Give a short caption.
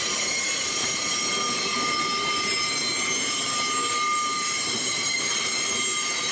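Loaded narrow-gauge gypsum hopper wagons rolling past with a steady, high-pitched metallic squeal of several tones from the wheels, over a continuous rolling rumble.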